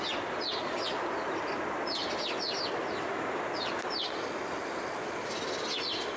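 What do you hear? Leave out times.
Birds chirping in short, scattered high calls over a steady background hiss.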